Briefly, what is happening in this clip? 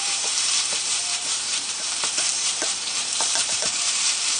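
Water spinach and minced pork sizzling in a frying pan over high heat, with a wooden spatula clicking and scraping against the pan as it is stir-fried.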